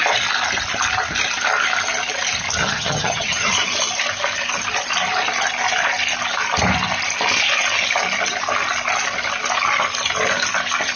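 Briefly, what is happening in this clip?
Chicken drumsticks frying in hot oil in a nonstick pan: a steady crackling sizzle, with small taps and scrapes from a plastic slotted spatula as the pieces are lifted out.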